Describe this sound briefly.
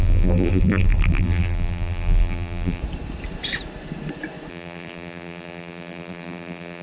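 Underwater water noise picked up by a diving camera.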